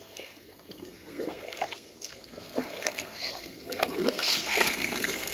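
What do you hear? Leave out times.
Water sloshing and splashing as people wade waist-deep and drag a hand net through a shallow river.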